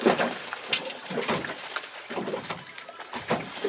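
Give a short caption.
Water lapping and slapping against the hull of a small fishing boat, with irregular knocks and clicks of uneven strength.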